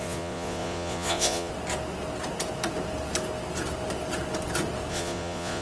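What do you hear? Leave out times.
Light, irregular clicks and ticks of small screws and a screwdriver being worked by hand on a 3D printer's extruder fan guard, over a faint steady hum.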